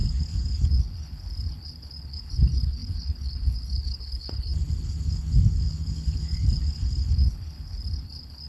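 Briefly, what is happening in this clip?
Looped background soundtrack laid over the video: a steady high chirring over a low rumble.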